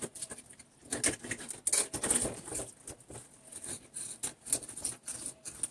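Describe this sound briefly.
Kitchen knife cutting and scraping a fish on a cutting board: irregular runs of scratchy scrapes and small clicks, stopping and starting.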